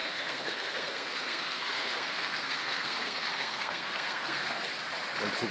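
Shallow creek water running over rocks, a steady rushing.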